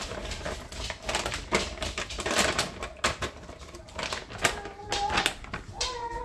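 Frozen vegetables, peas among them, being tipped from a crinkly bag into a pot, with a quick run of rattling clicks.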